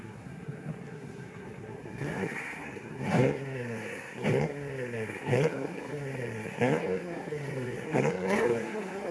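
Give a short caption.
Nissan 300ZX V6 running through a Greddy aftermarket exhaust, idling with an occasional throttle blip.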